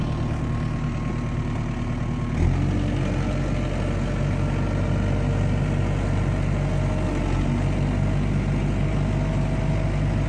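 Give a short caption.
Kubota tractor's diesel engine running steadily.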